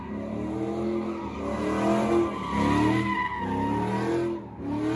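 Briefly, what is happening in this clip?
Pickup truck doing donuts: its engine revs rise and fall over and over while the spinning rear tires hold a steady squeal on wet pavement.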